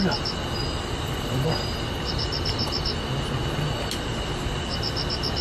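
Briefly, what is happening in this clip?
Night insects calling: a steady high trill.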